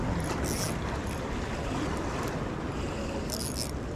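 Steady wind rumble on the microphone with sea waves washing against the rocks. Two short high hissing bursts come through, about half a second and three and a half seconds in.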